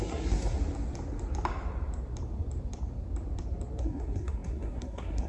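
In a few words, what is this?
elevator button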